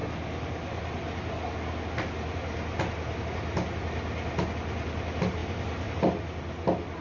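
About eight hammer blows, roughly one a second with a short pause early on, the last two the loudest, over the steady hum of the sawmill's engine running.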